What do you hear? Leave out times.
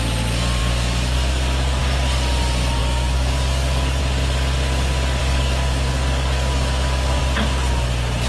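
Engines of a Bobcat 743 skid steer and a Bobcat 442 mini excavator running steadily as they backfill soil, the low engine note shifting slightly with load, over a steady thin whine.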